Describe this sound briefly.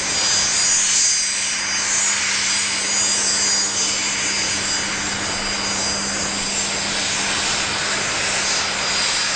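Alpha Jets' twin Larzac turbofan engines running at taxi power.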